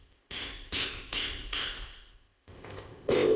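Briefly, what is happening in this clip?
Hammer tapping a steel pin punch to drive the old copper rivets out of a shashka blade's tang on a vise's anvil.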